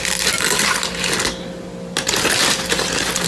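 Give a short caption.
Aluminium foil crinkling and rustling as a foil-wrapped baked sweet potato is handled and pulled open, in two spells with a short pause between them.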